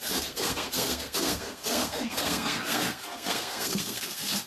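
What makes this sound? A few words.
knife on cardboard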